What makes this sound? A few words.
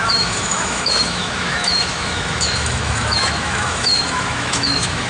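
animal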